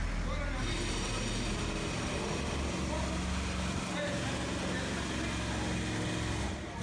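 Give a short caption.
A heavy motor vehicle running close by on the street.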